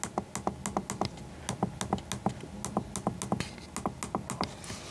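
Keys of a SwissMicros DM42 calculator pressed one after another close to a handheld microphone: a run of sharp clicks, about five a second, with two short pauses.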